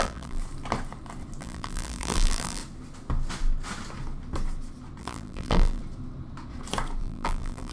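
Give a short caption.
Cardboard trading-card boxes and cards handled by hand.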